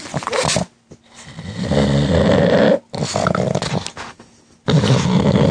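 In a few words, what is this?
dog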